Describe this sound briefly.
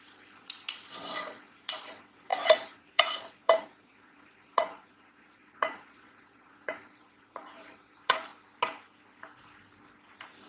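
A spoon clinking and scraping against a cooking pan and glass bowl as thick ketchup is emptied out.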